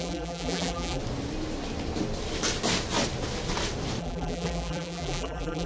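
A few sharp knocks: one about half a second in, then three in quick succession around two and a half seconds in, over a low steady background.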